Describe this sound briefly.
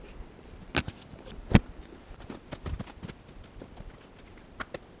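Footsteps in snow and a few knocks and thumps from handling gear, spaced irregularly.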